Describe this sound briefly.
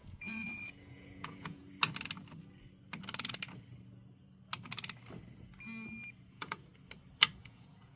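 Torque wrench ratcheting bolts down on a Humvee water pump.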